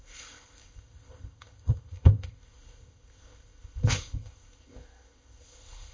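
Knocks and bumps of a cupboard door and its contents being handled, a few sharp knocks about two seconds in and the loudest just after four seconds.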